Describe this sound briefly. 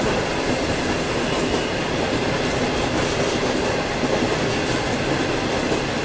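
Passenger train of 25T coaches passing: steady rolling noise of steel wheels on the rails, without let-up.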